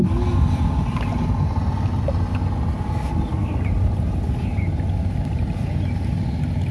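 Small boat's engine running with a steady low drone as the boat moves across the water, with one brief sharp sound about a third of half a second in.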